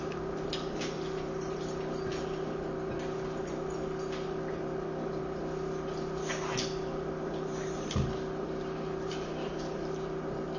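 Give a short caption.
Steady low hum under scattered soft clicks and taps from people eating at a table: plates, potato chips and chewing.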